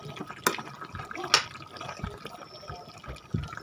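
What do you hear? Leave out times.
Spatula stirring a chicken and potato curry in a wok, clicking and scraping against the pan again and again, while the thick gravy bubbles and sloshes as it simmers.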